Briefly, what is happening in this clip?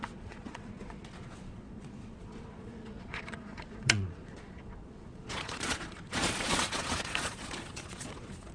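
Hands fitting small metal bolts and a knob into black plastic parts: scattered clicks and light taps of parts and hardware.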